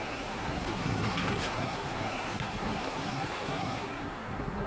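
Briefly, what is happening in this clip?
Ford Taurus sedan driving up slowly over gravel and pulling to a stop, with steady tyre noise and a few small ticks.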